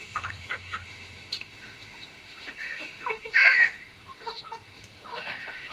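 Chickens clucking, with one louder call a little past the middle, over faint scattered clicks.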